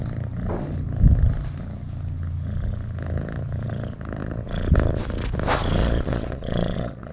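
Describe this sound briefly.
Cat purring with a steady low rumble close to the microphone, with a few handling thumps and rustles.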